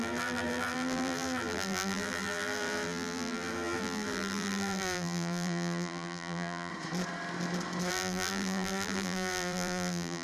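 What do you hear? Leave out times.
In-cabin sound of a VW Beetle autocross car fitted with a VW Golf engine, run hard under racing load.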